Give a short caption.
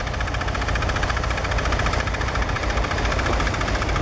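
Heavy diesel engines of snowplough trucks and an excavator running together in a constant low drone.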